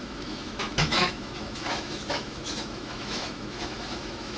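Plastic model-kit parts being handled, with scattered light clicks and the rustle of clear plastic bags.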